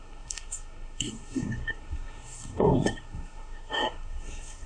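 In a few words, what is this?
fork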